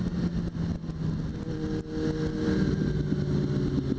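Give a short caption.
Suzuki GSX650F's inline-four engine running at road speed through curves.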